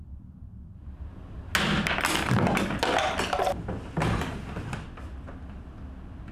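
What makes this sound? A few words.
thud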